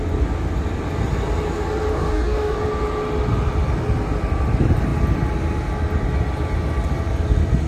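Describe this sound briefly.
Blizzard wind gusting and buffeting the microphone as a deep, uneven rumble.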